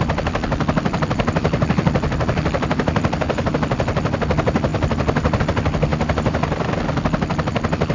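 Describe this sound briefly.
Multirotor drone's electric motors and propellers buzzing steadily at a constant pitch, with a faint high whine above, heard close up through the drone's own camera microphone.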